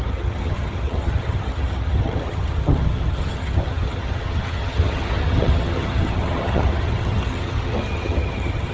Walking in the streets of Friedenau on New Year Eve, fireworks have already started here and there, few people in the streets, angry policeman (Roland R-07+CS-10EM)
31 December, 22:30